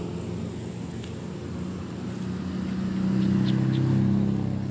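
A motor vehicle's engine running on the road, growing louder about three seconds in as it passes close by, then easing off near the end.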